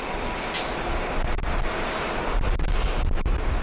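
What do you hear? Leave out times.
A heavy jet airliner's engines rumbling loudly at close range.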